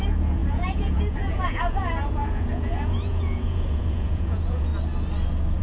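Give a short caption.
Inside a moving Alexander Dennis Enviro400 MMC double-decker with BAE Systems hybrid drive: a steady low hum from the drivetrain, with indistinct voices of passengers talking over it.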